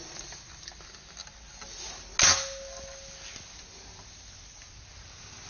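One sharp, very loud crack about two seconds in, followed by a brief ringing tone; otherwise only faint handling noises.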